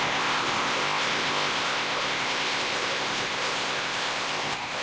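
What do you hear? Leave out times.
O gauge three-rail model trains running on the layout: a steady rushing rumble of wheels on track.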